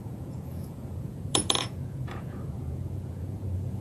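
A small hard object clinks twice in quick succession on the work surface, about one and a half seconds in, with a brief high metallic ring and a fainter tick just after, over a low steady hum.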